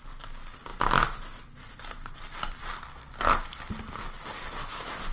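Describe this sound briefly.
Plastic bubble wrap being pulled off and unfolded by hand: continuous crinkling and rustling, with a few sharp cracks along the way.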